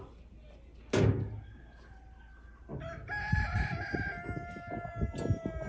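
A sharp knock about a second in, then a rooster crows one long call of about three seconds, its pitch sagging slightly at the end, over light knocking and clicking.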